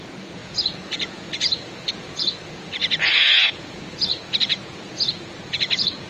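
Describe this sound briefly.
Common mynas calling at a nest with chicks.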